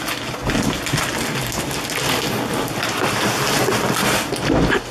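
Paper rustling and crinkling, like wrapping paper, tissue paper and gift bags being handled, with many small crackles and a heavier thump near the end.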